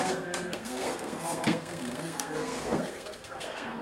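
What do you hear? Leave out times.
Indistinct voices talking, too unclear for the words to be made out.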